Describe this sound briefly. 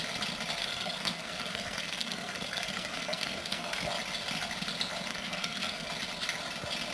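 Artesian well water running steadily from a stainless steel wellhead's outlet tube and splashing into the pit below.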